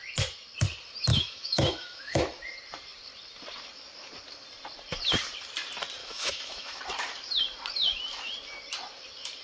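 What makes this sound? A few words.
chopping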